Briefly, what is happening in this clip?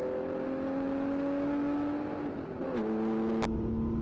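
Jaguar XJS race car's engine heard from on board under hard acceleration.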